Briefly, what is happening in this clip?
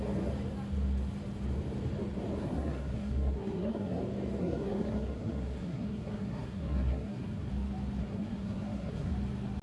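Running noise inside a moving RER A commuter train: a steady low rumble with a constant hum and irregular low thuds, under a murmur of passenger voices.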